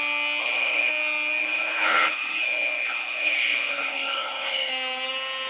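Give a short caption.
Dremel rotary tool with a 540 cut-off wheel grinding through a disc padlock: a high motor whine over a grinding hiss.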